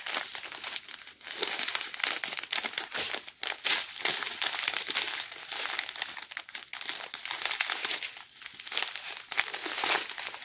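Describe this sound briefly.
Small clear plastic bags of round diamond-painting beads crinkling as they are handled one after another.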